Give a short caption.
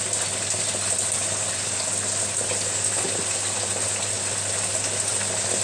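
Green beans in tomato sauce sizzling steadily in a frying pan over a gas flame, with a few light knocks of a wooden spoon stirring them. A steady low hum runs underneath.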